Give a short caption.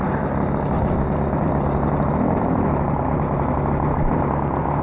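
O.S. .95 nitro engine of a Value Hobby Tiger RC airplane idling as the plane taxis in, growing louder as it comes closer.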